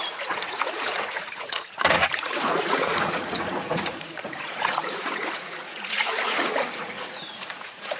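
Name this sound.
kayak paddling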